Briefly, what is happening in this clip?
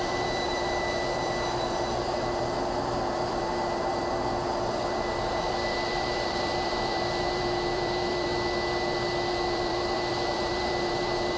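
Workshop dust collector running steadily: a loud, even rush of air with a steady hum and a thin high whine over it.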